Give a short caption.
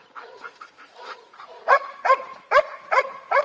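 Belgian Malinois barking at a helper hidden in a protection-training blind, a bark and hold.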